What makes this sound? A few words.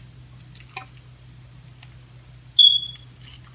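beep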